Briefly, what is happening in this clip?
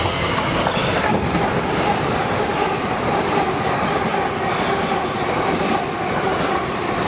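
Electric passenger trains running through a station: steady wheel-on-rail noise with clickety-clack, across several passes joined by abrupt cuts.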